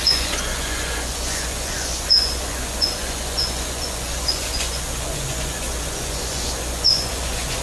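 A small bird chirping now and then: a scattered run of short, high single chirps, several close together in the middle and one more near the end, over a steady low hum.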